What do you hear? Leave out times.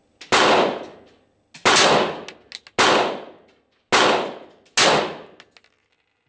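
Pistol shots, seven in all, each with a short ringing echo.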